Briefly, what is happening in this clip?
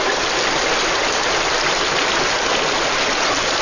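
Water trickling and dripping off a wet rock ledge down a rock face, a steady splashing hiss with a few sharper drips.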